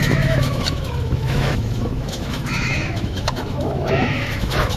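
Birds calling a few times, short calls spread a second or more apart, over a low steady hum.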